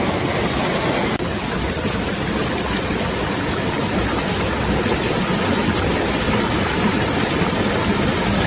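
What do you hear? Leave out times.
Shallow, fast stream rushing over rocks: a steady wash of running water, its tone shifting slightly at two cuts.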